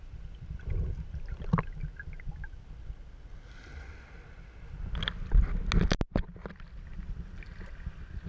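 Shallow seawater heard through a GoPro Hero3's underwater housing: a steady low rumble with a few faint clicks. About five seconds in comes a quick run of loud knocks and splashing as the camera is lifted out through the surface, followed by steady water noise above the surface.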